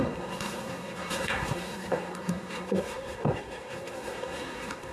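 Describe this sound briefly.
Wooden shelf board scraping and knocking against a wooden case as it is tried for fit in a hand-cut dado.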